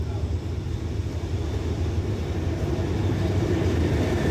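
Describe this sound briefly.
Diesel-hauled express passenger train arriving.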